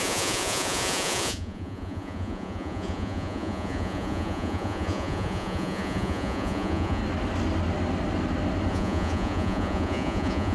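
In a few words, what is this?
air gun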